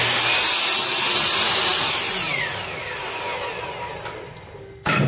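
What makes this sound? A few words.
miter saw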